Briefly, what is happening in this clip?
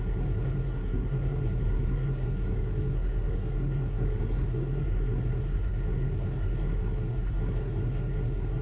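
Tractor engine running steadily, heard from inside the cab.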